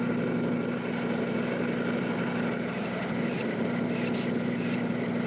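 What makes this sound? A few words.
machine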